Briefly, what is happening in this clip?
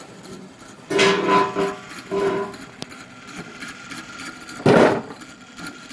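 Light metallic clicks and ticks from the brass movement and parts of an antique English chiming clock being handled.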